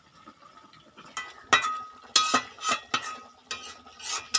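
A spatula scraping and knocking against a metal kadai of simmering fish curry as the fish pieces are turned, the pan ringing briefly with each stroke. Faint bubbling at first, then about a second and a half in the strokes start, around two a second.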